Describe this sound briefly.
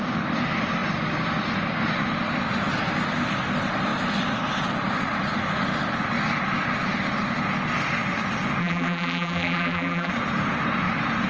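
Forage harvester and tractors at work in a silage field.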